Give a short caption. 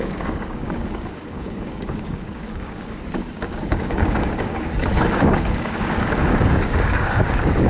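Wind buffeting the camera microphone over the rumble and rattle of a mountain bike rolling along a rough dirt trail, with short knocks from bumps.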